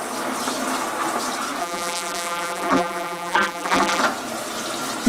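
Kitchen tap water running into the sink during dishwashing, a steady low hiss, with a few sharp knocks about three to four seconds in.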